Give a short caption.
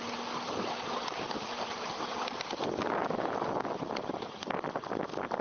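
Fairmont rail speeder riding along the track: a steady, noisy rush of wheels on rail with the motor under it and scattered clicks and knocks.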